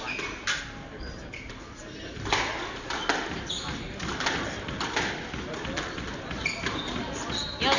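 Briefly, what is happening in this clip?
Squash ball being hit.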